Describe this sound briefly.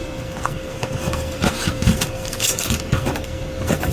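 Sealed cardboard trading-card boxes being handled and unwrapped: irregular taps and knocks of the boxes with crinkles of shrink-wrap being peeled off, over a faint steady hum.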